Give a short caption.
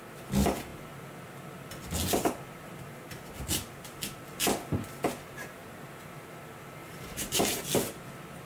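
Kitchen knife cutting through a raw sweet potato and knocking down onto a wooden cutting board: about a dozen sharp chops at an uneven pace, some in quick pairs.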